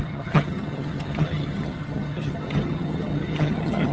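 Zenoah 80cc twin petrol engine of a large RC model plane being flicked over by hand at the propeller, a short sharp knock with each flick, four times; the engine does not catch.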